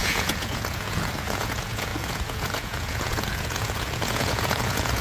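Heavy rain falling steadily, an even hiss dotted with many separate drop hits.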